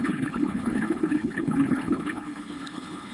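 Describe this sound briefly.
Scuba diver breathing through a regulator underwater.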